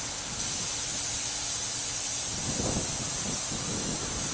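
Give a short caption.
Air-ride suspension on a Boss Hoss trike being let down: a short loud burst as the air is released.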